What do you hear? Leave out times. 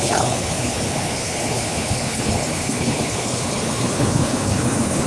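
Steady hissing background noise, even and without rhythm.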